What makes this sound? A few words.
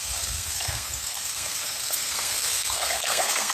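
water sloshing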